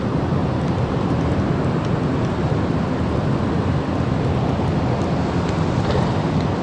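Steady wind noise rumbling on an action camera's microphone, with a few faint ticks scattered through it.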